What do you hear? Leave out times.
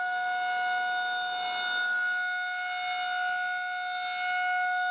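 Federal Signal 2001-SRNB rotating siren sounding the steady alert signal, a loud unwavering tone with no rise or fall in pitch, running on battery power. Its loudness swells and dips gently as the rotating horn sweeps around.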